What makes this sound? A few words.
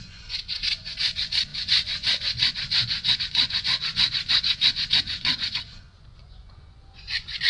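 hand grater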